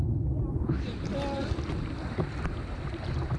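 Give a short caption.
Rushing whitewater around a kayak with repeated paddle splashes, heard from a camera on the boat's deck, with heavy wind buffeting on the microphone.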